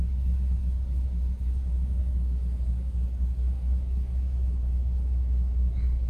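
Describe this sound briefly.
HSV GTS Maloo's supercharged 6.2-litre V8 idling steadily at about 900 rpm, cold, just after start-up, heard from inside the cabin as a deep, even rumble.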